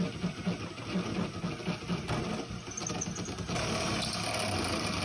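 Cordless drill turning a step bit through a stainless steel tank cap held in a vise, the bit grinding against the metal with a pulsing beat of three to four a second. The cut gets louder and harsher about four seconds in; it is a slow, hard job.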